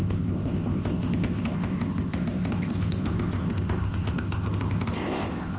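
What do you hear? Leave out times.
Loud motorcycle engine running through an open racing exhaust, steady for most of the time.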